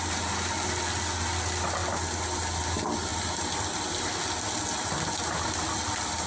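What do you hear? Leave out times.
Onion and carrot chunks sizzling steadily in a stone-coated wok.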